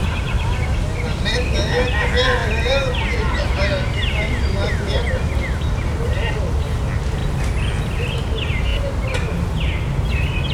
Sound effects > Natural elements and explosions
Suburban American Spring Meadow - Breeze, Birds, Metro Trains
atmosphere, relaxing, spring